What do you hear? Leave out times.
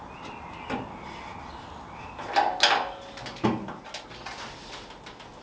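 Metal tool-box lids being handled and closed on the sheet-metal body of a mini Jeep: a handful of knocks and thumps at irregular intervals, with quieter clicks between.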